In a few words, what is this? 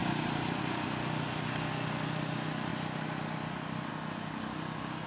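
vehicle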